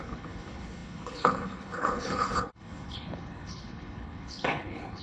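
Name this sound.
mortar and pestle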